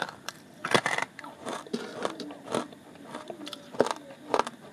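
Hard, dry chunks of grey clay crunched and bitten between the teeth: a run of sharp cracks and crunches, the loudest about a second in.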